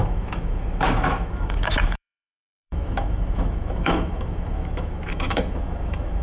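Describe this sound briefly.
Scattered clicks, scrapes and knocks of pliers and a screwdriver working on the white plastic housing of a washing machine's drain pump as its fitting and hoses are worked loose.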